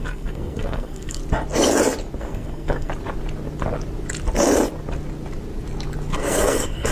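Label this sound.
noodle slurping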